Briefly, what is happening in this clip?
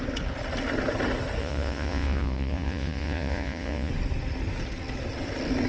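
Wind rushing over the microphone and knobby tyres rumbling over a dry dirt trail as a Yeti SB 95 mountain bike descends at speed.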